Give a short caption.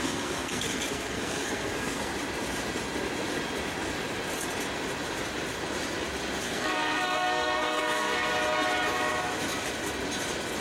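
Freight cars rolling past with a steady rumble and clatter of wheels on rail. A locomotive horn sounds two long blasts over it.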